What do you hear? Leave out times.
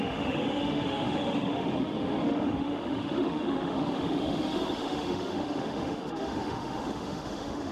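Barcelona Metro train pulling out of an underground station.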